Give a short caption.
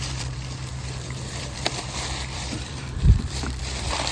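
Plastic bag rustling and crinkling as litter is picked up and handled.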